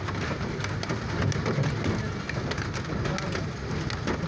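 Heavy rain with hail: hailstones striking hard surfaces in many sharp, irregular clicks and knocks over a steady hiss of downpour.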